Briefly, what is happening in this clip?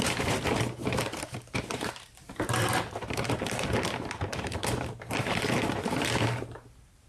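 Scissors snipping open a plastic tortilla-chip bag.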